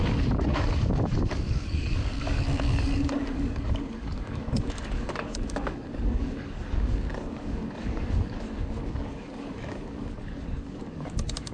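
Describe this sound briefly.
Mountain bike ridden fast down a dirt singletrack: a steady rush of wind on the microphone and tyre rumble, broken by frequent clicks and rattles from the bike jolting over bumps.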